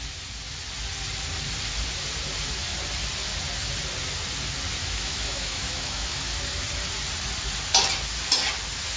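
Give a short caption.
Shelled shellfish meat and shallots sizzling steadily in an aluminium wok over a gas flame.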